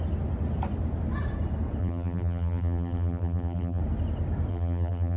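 Steady low diesel hum from a passenger train standing at the platform, its engines idling. Faint short high chirps recur over it, and there is a single sharp click about half a second in.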